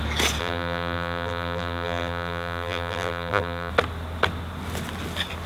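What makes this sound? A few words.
measuring tape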